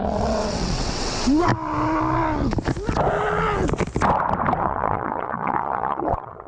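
People letting out long, drawn-out yells, three in a row, over rushing, splashing river water. The water noise grows denser after the yells, then drops away suddenly near the end.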